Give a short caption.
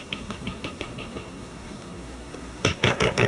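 A Siamese cat gnawing on a wooden pencil.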